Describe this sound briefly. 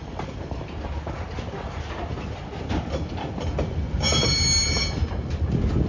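Coal train hopper wagons rolling past.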